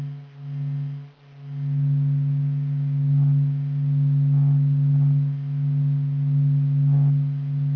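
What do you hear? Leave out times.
NASA's sonified recording of the Sun's surface oscillations.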